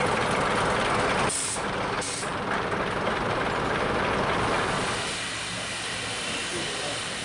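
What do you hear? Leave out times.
Steam locomotive at work with its train: a loud hiss of steam over the rumble of the train.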